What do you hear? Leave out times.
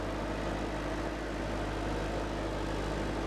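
Bobcat A300 skid-steer loader's turbo diesel engine running steadily as the machine drives along carrying a heavy log on its forks.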